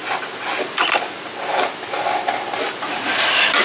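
Black Sharpie permanent marker drawing on a mixed-media canvas: faint scratchy strokes, a louder stroke about a second in, and a sharp click near the end.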